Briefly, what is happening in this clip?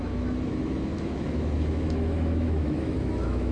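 A bus engine running while the bus is under way, heard from inside the passenger saloon.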